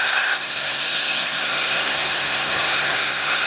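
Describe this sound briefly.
Belt grinder running with a forged steel knife blade pressed to the belt, grinding it with a steady hiss before the blade is hardened.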